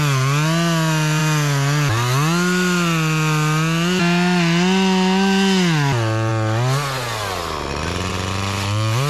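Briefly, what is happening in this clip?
Stihl two-stroke chainsaw cutting through poplar limbs, held at full throttle for long stretches and dropping off toward idle and revving back up several times between cuts.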